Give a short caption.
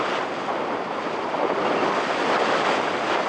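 Wind rushing over the microphone of a camera riding on a Multiplex EasyStar RC model plane in flight.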